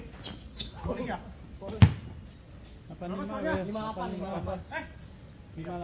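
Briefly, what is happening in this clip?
A basketball bouncing repeatedly on a hard outdoor court during live play: sharp, irregularly spaced bounces as players dribble and pass, with shouting voices between them.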